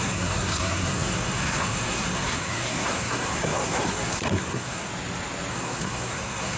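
Raw rack of pork ribs being handled and turned over on a plastic cutting board: small soft clicks and rubs, with one sharp knock about four seconds in as the rack is flipped. A steady low hum and a thin high whine run underneath.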